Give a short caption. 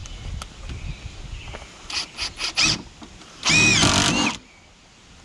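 Ryobi cordless drill/driver driving screws into wooden boards.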